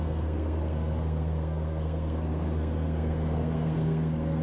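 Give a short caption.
A Citabria light airplane's propeller engine running steadily with a low, even hum while the plane rolls along a grass airstrip.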